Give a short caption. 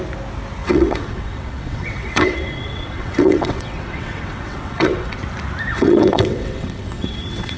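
Spring-mounted balance board rocking under a person's weight.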